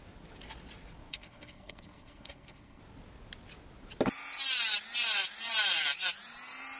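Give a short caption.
Handheld rotary tool with a thin cut-off disc cutting into the plastic housing of a cordless vacuum cleaner.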